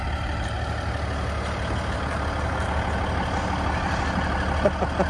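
KiHa 110 series diesel railcar idling at the platform: a steady low engine hum.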